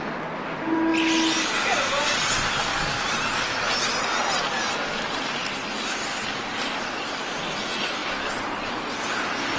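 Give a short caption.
Several 1/10-scale electric RC touring cars lapping the track, their motors making a high whine that rises and falls as they speed up and slow through the corners.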